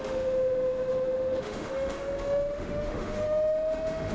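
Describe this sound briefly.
Electric traction-motor whine of a New Flyer XT40 trolleybus's Vossloh Kiepe drive, heard from inside the cabin.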